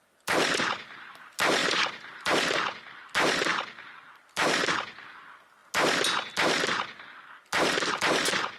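Phoenix Arms HP22A .22 LR semi-automatic pistol firing Armscor rounds: about nine shots at an uneven pace of roughly one a second, some in quick pairs. Each sharp crack rings on for most of a second.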